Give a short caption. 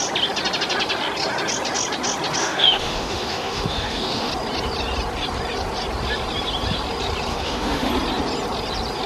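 Assorted wild bird calls and chirps.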